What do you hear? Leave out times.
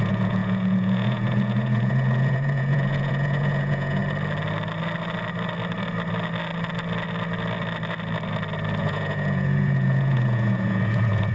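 Motorcycle engine running at track speed.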